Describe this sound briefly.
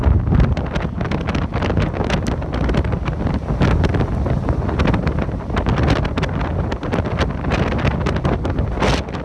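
MEMU electric passenger train running, heard from its open doorway: a steady rumble with wheels clacking over rail joints.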